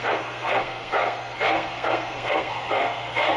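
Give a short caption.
Sound decoder (MTH Proto-Sound 3.0) in an HO-scale PRR 2-8-2 Mikado steam locomotive model playing steam exhaust chuffs through its onboard speaker as the engine runs.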